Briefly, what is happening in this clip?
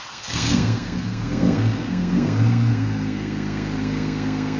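Ford Escort RS Cosworth's turbocharged 2.0-litre four-cylinder engine, freshly rebuilt after a total overhaul.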